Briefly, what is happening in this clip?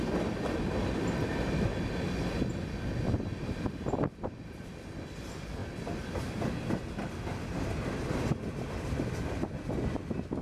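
Mixed freight cars (autoracks, covered hoppers and boxcars) rolling past on a CN manifest train: a steady rumble of steel wheels on rail with clickety-clack over the rail joints.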